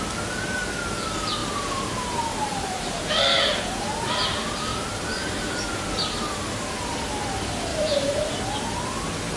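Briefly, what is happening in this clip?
A siren wails faintly.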